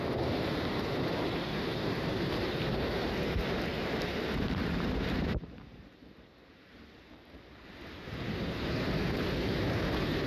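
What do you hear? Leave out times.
Heavy rain pouring onto a flooded road, with wind rumbling on the microphone.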